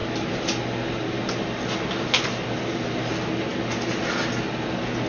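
Trading cards, plastic card holders and paper envelopes being handled: a few light clicks and taps, the sharpest about two seconds in, and a soft rustle near the end, over a steady low hum.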